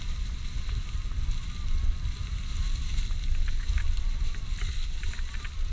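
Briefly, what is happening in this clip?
E-mountain bike ridden along a rough singletrail: a steady low rumble of tyres and wind on the microphone, with scattered clicks and rattles from the bike over the ground.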